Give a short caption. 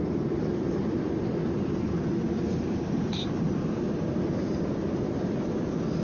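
Airliner cabin noise in flight: a steady, low, rushing drone from the engines and airflow.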